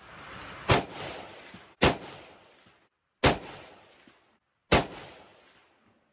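Four shots from an M1A semi-automatic rifle in .308 / 7.62x51, each a sharp report followed by about a second of echo dying away. The shots come roughly a second and a half apart.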